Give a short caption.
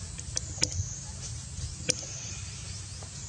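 Outdoor background.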